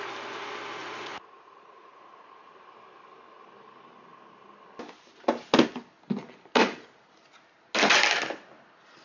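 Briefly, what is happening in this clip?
Kitchen food-prep sounds: a hand peeler scraping and clicking against peaches in quick repeated strokes.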